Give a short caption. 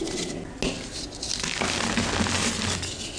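Hands crumbling and crushing blocks of dyed gym chalk: dry crunching and crackling with sharp snaps as pieces break, over soft, dusty rustling.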